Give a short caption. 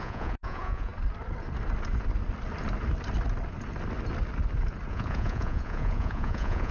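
Mountain bike riding a dirt trail: wind buffeting the camera microphone over the rattle of the bike and the tyres on dirt, with many short clicks and knocks.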